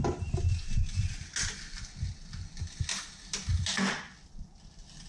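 Handling noise followed by several sharp taps of a small hammer working on a part inside a fibreglass jet ski hull, the loudest about four seconds in.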